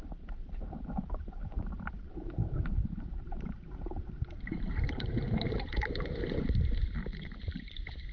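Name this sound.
underwater water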